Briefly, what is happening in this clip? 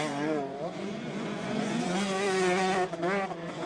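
Several 125 cc two-stroke motocross bike engines revving hard, their pitch rising and falling as the bikes race over the dirt track.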